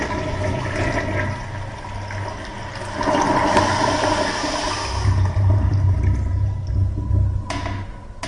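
Vintage toilet flushing: water swirls and drains from the bowl, surging louder about three seconds in before easing off. Two sharp clicks come about seven and a half seconds in, less than a second apart.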